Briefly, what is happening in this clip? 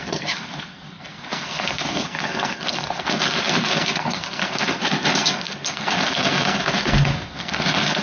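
Plastic bags of potting mix and sand being cut open with grass shears and pulled at.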